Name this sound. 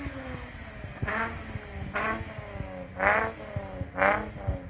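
car engine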